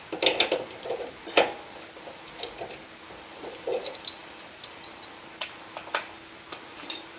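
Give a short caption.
Hand ratchet clicking in short irregular runs as the tie rod end nut is run down on a Corvette C6 rear knuckle.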